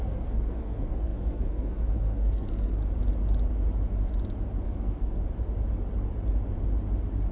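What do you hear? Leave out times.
Steady low rumble of road and engine noise heard inside the cab of a moving 2022 Toyota Tundra pickup.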